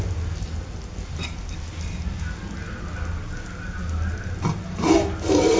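Steel lid lifted off a pot of dum biryani: a sharp metallic knock about three-quarters of the way through, then a louder clatter of the lid against the pot, over a low steady rumble.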